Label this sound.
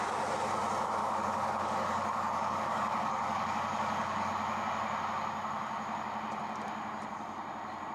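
train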